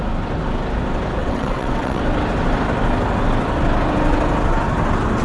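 Steady rumble of a truck engine idling nearby. Near the end come a few sharp metal clanks as the trailer's landing-gear crank handle is taken down from its holder.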